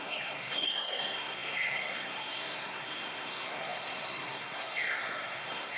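Several brief high-pitched animal calls over a steady outdoor hiss: a held whistle-like call about half a second in, a short one just after, and two falling calls near the end.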